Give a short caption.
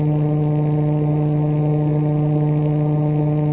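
A steady low electrical-sounding hum with a row of overtones above it, unvarying in pitch and level.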